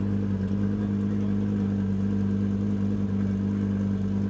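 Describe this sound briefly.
Twin-turbo Audi R8 V10 engine idling steadily.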